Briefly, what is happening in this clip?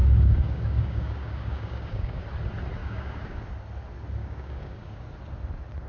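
Wind buffeting the microphone on the open deck of a moving tour boat, over the low rumble of the boat underway.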